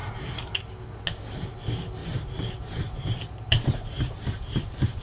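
Rubber brayer rolling acrylic paint back and forth across a gelli plate: a repeated sticky rubbing, with a few light clicks.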